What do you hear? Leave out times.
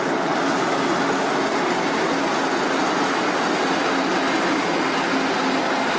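Large diesel engine of a Kato crane truck running steadily, heard close up as a loud, even drone with a low hum.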